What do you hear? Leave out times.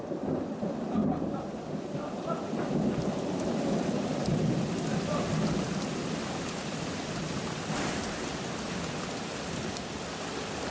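Thunderstorm: steady rain with rolling thunder.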